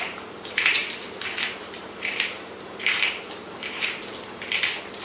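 Pepper mill grinding black pepper into a raw chicken's cavity: a run of short crunching grinds, a little over one a second.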